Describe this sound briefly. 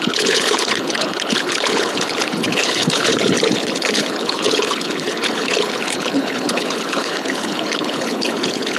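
Water splashing and trickling in a bucket of live akule (bigeye scad), the fish stirring and flapping in it, with many small irregular splashes.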